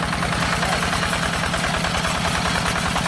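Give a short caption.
Single-cylinder Yanmar diesel engine of a Quick G1000 two-wheel hand tractor running steadily as it drives the tractor through mud.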